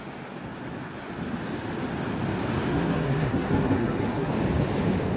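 Ocean surf breaking on a rocky shore, mixed with wind buffeting the microphone; the rushing noise swells about a second in and stays loud.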